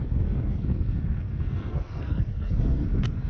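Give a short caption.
Wind buffeting the microphone of a body-worn camera in loud, uneven gusts.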